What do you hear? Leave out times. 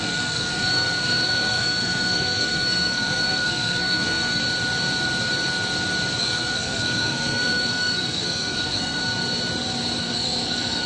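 Steady running noise of an industrial heat exchanger plant: a continuous rushing hiss with two steady high-pitched whines.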